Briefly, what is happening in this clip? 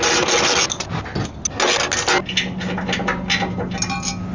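Hand socket ratchet turning bolts on a truck's underbody cross brace.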